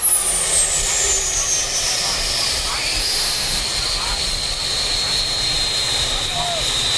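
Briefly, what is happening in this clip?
Diesel engine of a pulling tractor, with a high turbocharger whine.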